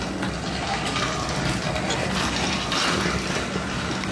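TrackMaster Percy battery-powered toy engine running along plastic track: its small electric motor and gears whirring steadily, with a sharp click about three seconds in.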